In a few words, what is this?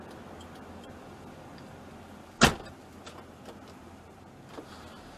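thump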